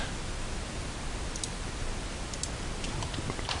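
A few faint, sparse computer mouse clicks over low background hiss, two of them close together near the end.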